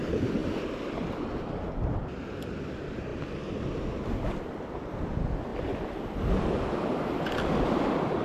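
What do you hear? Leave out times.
Small waves washing and lapping in shallow bay water, with wind buffeting the microphone.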